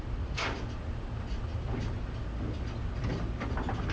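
A wooden deck section being shifted on a flatbed trailer: one sharp knock about half a second in, then a few lighter knocks near the end, over a steady low rumble.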